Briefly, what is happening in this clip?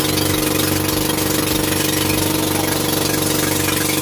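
Fishing boat's engine running steadily at an even speed, a constant engine hum.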